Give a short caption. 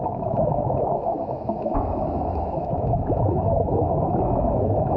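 Muffled underwater noise through a camera housing: a scuba diver's breathing.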